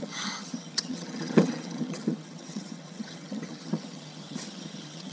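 Irregular knocks and scuffs of sneakers and hands against a wooden climbing wall as a climber moves across it, with one loud knock about one and a half seconds in and a sharp click near the end.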